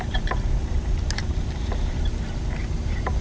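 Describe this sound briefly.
Low steady rumble of water moving around a kayak.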